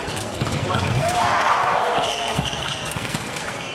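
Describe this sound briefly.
Sabre fencing exchange: quick footwork thumps on the piste and clicks of blade contact.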